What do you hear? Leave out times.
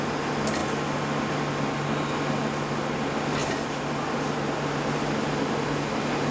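SMRT CX-100 rubber-tyred light rail train pulling into the platform, growing louder, with a falling whine as it slows to a stop.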